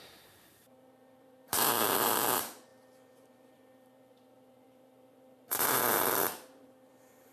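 Two MIG tack welds, each a loud crackling hiss about a second long, about four seconds apart, tacking a steel spacer onto a spring plunger body. A faint steady hum runs between them.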